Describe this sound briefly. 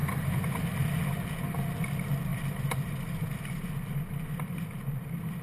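Air rushing past a hang glider and its wing-mounted camera in flight: a steady low rumble of wind on the microphone, with a few sharp clicks.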